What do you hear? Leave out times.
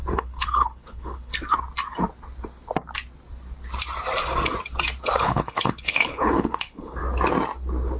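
Close-miked crunching of crumbly, frozen coloured ice being bitten and chewed, a fast, irregular run of sharp cracks.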